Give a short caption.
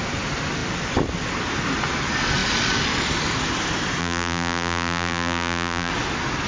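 City traffic noise.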